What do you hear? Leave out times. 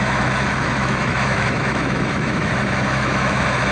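Shibaura V52F Stiger tractor's 52 hp four-cylinder engine running steadily under load while pulling a rotary tiller through wet paddy mud.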